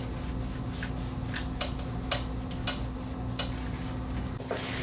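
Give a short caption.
Light clicks and taps from a CD player's plastic front panel and display glass being handled and cleaned, about half a dozen scattered through.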